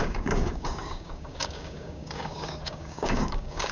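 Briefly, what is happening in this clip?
A metal door hit in a series of sharp thuds.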